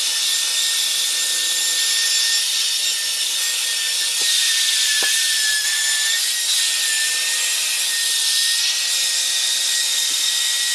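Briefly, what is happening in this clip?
Electric drill spinning a nylon cup brush against glass mosaic tile, scrubbing dried grout off: a steady motor whine over a scrubbing hiss.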